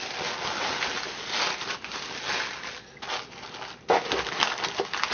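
Wrapping paper crinkling as hands unfold it, then louder, crackly rustling of plastic parts bags from about three and a half seconds in.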